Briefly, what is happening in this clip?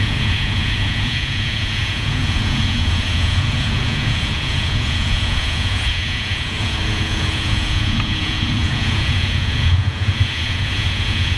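2001 Yamaha GP1200R personal watercraft's two-stroke three-cylinder engine running steadily as the jet ski moves across the water.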